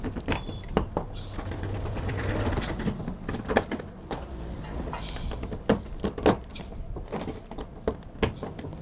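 A short piece of hacksaw blade, held in the hand, sawing and scraping through the seal of a hard plastic container, giving irregular scratchy rasps and sharp clicks over a steady low background hum.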